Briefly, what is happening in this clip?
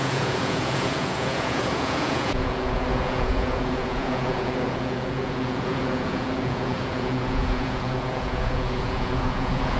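Four-engine C-130H Hercules turboprops running as the aircraft taxis: a loud, steady drone with a layered propeller hum.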